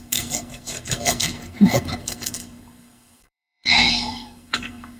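Hand pruning shears snipping and rasping through a cactus stem in a run of short cuts, followed about four seconds in by a sharper crunch and a click as a dried-up section is cut away.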